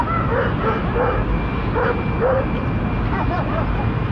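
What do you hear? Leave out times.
Stray dogs barking and yipping in short, scattered bursts of a few barks each.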